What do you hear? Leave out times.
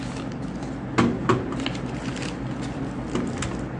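Paper soap wrappers crinkling and tearing as bars of soap are unwrapped by hand, with now and then a sharp click of a bar knocking on a steel plate, over a steady low hum.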